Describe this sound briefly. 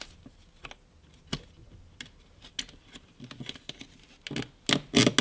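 Plastic parts of a car fuel pump module being handled and fitted together by hand: scattered small clicks, scrapes and light knocks.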